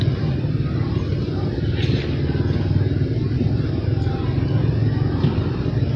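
Steady low rumble, with a faint brief rustle about two seconds in.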